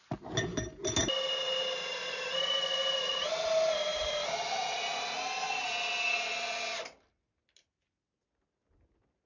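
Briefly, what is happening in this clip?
A cordless drill with an auger bit boring through a ledger board into a log wall, running in two stretches with its motor pitch wavering under load.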